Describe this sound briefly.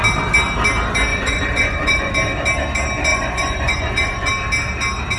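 California Western No. 65, a GP7 diesel-electric locomotive, running with a steady low engine rumble as it rolls slowly by at walking pace.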